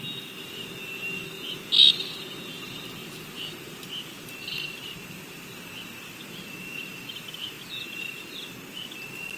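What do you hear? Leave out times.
Outdoor pond-side ambience.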